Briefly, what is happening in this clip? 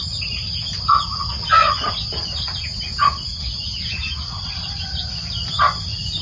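Chickens clucking.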